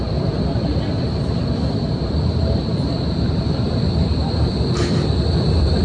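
Street traffic at a tram stop: a steady low rumble of traffic and trams, with a thin steady high-pitched whine over it and a short hiss about four and a half seconds in.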